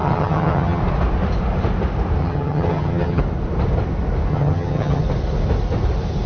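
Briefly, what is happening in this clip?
Passenger train and its two diesel locomotives rolling over a steel highway bridge, wheels running over the rails.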